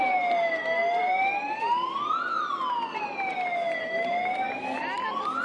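Emergency-vehicle siren wailing, sliding up and down in pitch with a peak about every three seconds, with scattered faint pops behind it.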